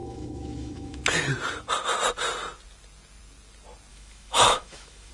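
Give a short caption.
A person's gasps and breaths.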